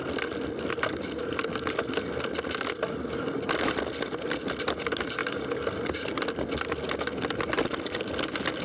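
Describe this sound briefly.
Mountain bike rolling fast down a dry dirt forest trail: a steady rush of tyre and ride noise, broken by frequent sharp rattles and knocks from the bike over bumps.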